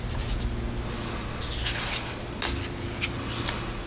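Matte-finish oracle cards being handled on a table: a soft rustle of card sliding over card, then a single light tap as a card is set down about two and a half seconds in.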